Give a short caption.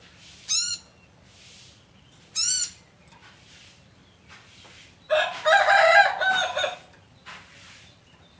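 Birds calling.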